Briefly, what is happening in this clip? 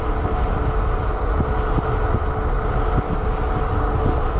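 Wind buffeting the microphone over the steady hum of a Super73 RX electric bike's rear hub motor and tyres rolling at speed on asphalt.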